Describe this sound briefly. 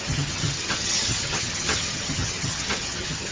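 Airbrush spraying paint onto a T-shirt: a steady hiss broken by frequent short pulses.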